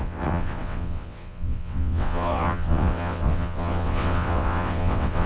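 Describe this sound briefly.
Mountain bike descending a steep, loose, stony trail: tyres crunching over gravel and stones with frequent knocks and rattles from the bike, under heavy wind buffeting on a helmet-mounted microphone.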